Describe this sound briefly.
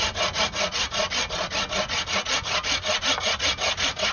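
Hand saw cutting wood with fast, even back-and-forth strokes.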